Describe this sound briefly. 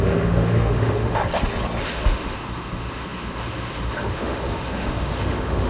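Panasonic NA-F70G5 top-loading washing machine running a spin cycle.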